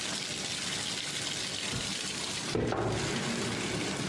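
Bathtub faucet running steadily into the tub, with two sharp knocks close together about three-quarters of the way through.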